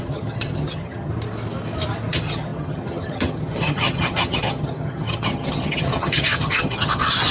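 A spoon scraping and knocking against a kadhai while stirring and gathering thick besan paste, in scattered strokes that grow into a denser run of scraping near the end. A faint low hum sits underneath.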